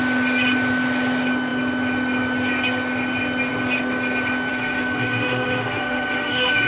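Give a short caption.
A workshop machine running steadily, a constant low hum with a thin high whine over it, unchanging throughout. Small clicks and rustles of wooden parts being handled sound over it now and then.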